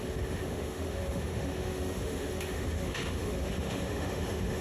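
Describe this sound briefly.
Food sizzling and frying in a hot wok while a metal spatula stirs, scrapes and knocks against the pan, with scattered sharp clanks throughout over a steady noise.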